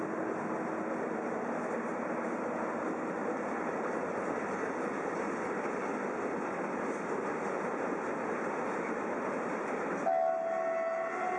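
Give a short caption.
Ballast train of hopper wagons hauled by two ÖBB Class 2016 diesel-electric locomotives passing.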